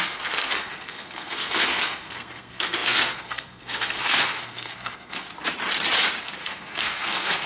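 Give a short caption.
Newspaper crackling, rustling and tearing as a golden retriever pulls and rips pages out of the paper with its mouth, in a run of sharp crinkles.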